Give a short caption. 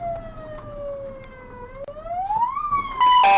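A siren wailing.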